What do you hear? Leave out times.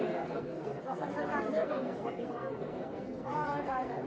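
Indistinct chatter of a group of people talking at once, many overlapping voices with no single speaker standing out.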